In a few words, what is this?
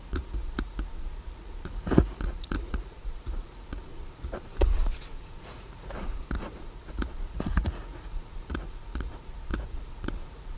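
computer mouse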